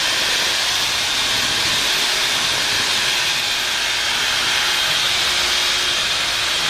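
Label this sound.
power drill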